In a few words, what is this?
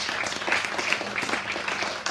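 applause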